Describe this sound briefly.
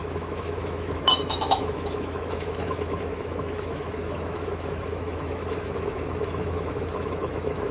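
A metal ladle stirring thick mutton curry in an open pressure cooker.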